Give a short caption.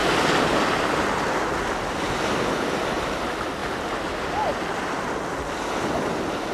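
Small waves washing onto a rocky shore.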